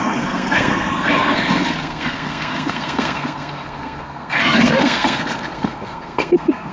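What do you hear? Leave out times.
Traxxas X-Maxx electric RC monster truck in sand: a steady low running noise.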